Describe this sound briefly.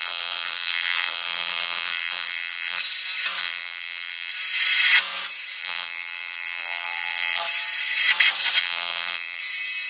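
A gouge cutting into a monkeypod bowl spinning on a wood lathe, a steady scraping hiss of the cut.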